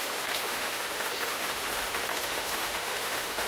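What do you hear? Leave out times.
Steady hissing patter like rain.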